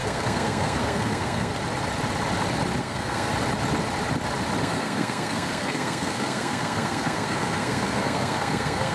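Vintage tractor engines running steadily, pulling ploughs through stubble.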